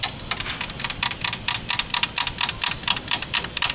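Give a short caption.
Long acrylic fingernails tapping rapidly, first on a hard plastic helmet shell.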